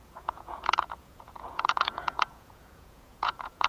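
Handling noise from a hand-held camera as it swings round: three short clusters of light clicks and rattles, about half a second in, around two seconds in, and near the end.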